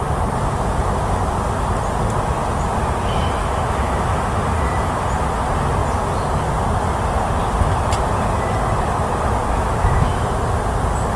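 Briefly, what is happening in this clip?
Steady low rumble of outdoor background noise, with a few faint, scattered bird chirps.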